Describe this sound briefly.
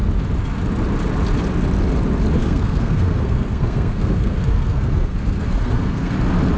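Wind buffeting the microphone of a camera on a moving bicycle, a steady low rumble mixed with road and tyre hiss.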